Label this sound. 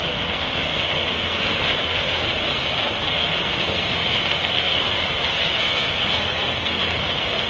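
smoke grenade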